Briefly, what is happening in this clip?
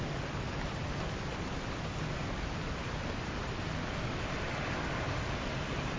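Steady, continuous recorded rainfall.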